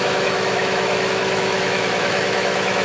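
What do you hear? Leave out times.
A fishing vessel's engine running with a steady, unbroken drone.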